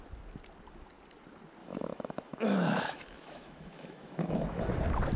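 Wind buffeting the microphone over a flowing river, in low rumbling gusts that ease off in the middle and pick up again near the end. A short loud burst of noise about two and a half seconds in.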